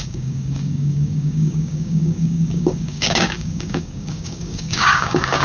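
Paper sticker sheets being handled and stickers peeled from their backing: a small click, then two short crackly rustles, the second near the end, over a faint low hum.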